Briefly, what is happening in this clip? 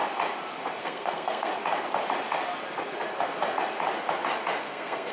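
JR East E657 series electric train departing, its cars rolling past with the wheels clacking over the rail joints in repeated groups of sharp clicks over a steady running noise.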